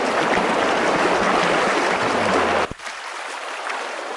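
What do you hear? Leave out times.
Fast, shallow river riffle rushing and splashing close to the microphone.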